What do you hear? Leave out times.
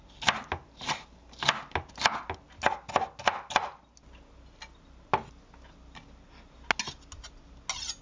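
Kitchen knife chopping tomato on a wooden cutting board, a fast run of taps. Later a wooden spoon stirs chopped vegetables in a glass bowl, clicking and scraping against the glass.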